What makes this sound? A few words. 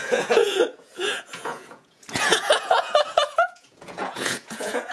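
person coughing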